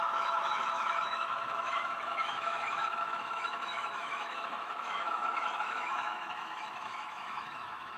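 Hornby Class 08 shunter model running with its DCC sound decoder playing a Class 08 diesel engine sound through the model's small speaker, along with the model's wheels running on the track. The sound is steady, with a few held tones, and fades slowly as the train moves away.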